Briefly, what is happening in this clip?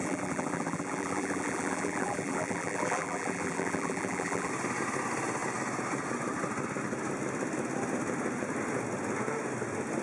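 Several vintage motorcycle engines idling at a standstill, a steady mixed engine sound, with a crowd chattering.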